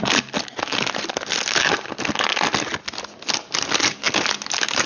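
Foil trading-card booster pack being torn open by hand at its crimped seal, the wrapper crinkling and crackling in irregular bursts.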